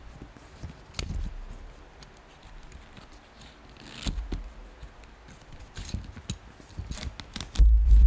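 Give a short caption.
Leather straps being handled and a brass buckle clinking, with scattered small clicks and scrapes.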